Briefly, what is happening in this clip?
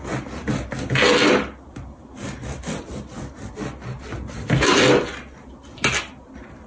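Knife sawing back and forth through a loaf of brown bread on a cutting board: runs of quick rasping strokes, a few of them louder.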